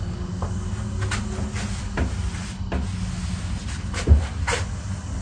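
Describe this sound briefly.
Vinyl wrap film being pressed and stretched onto a car door by hand and squeegee: faint scattered clicks and rubs, a dozen or so, over a low steady hum.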